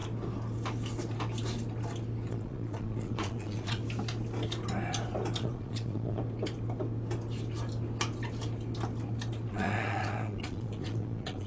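Eating at a table: scattered small clicks of chopsticks and spoons against plates and bowls, with chewing and a soft slurp or two, over a steady low electrical hum.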